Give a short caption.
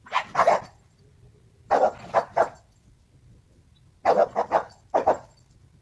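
A dog barking.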